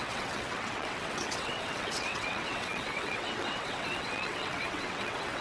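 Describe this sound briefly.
Rainforest ambience.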